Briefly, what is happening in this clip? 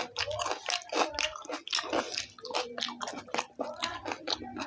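Close-miked chewing and wet mouth clicks of a person eating chicken biryani by hand, irregular and continuous.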